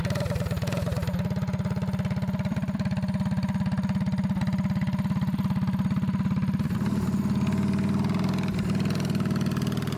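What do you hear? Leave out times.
Tillotson 212 stage 1 single-cylinder engine on a Rascal mini bike, running for the first time since the build and still being broken in, as the bike is ridden. Its pitch rises and falls several times with the throttle.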